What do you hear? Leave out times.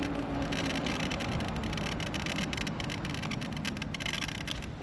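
Wind rushing over a body-worn camera and tyre noise from an electric bike ridden along a road.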